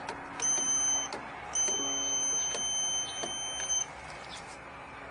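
Handheld voltage tester beeping as its tip is held to the breaker terminals of an electric boiler's control panel: a short high-pitched beep, then a longer steady one of about two seconds, the beeping signalling live voltage at the contact. Light clicks of the probe against the metal terminals come between.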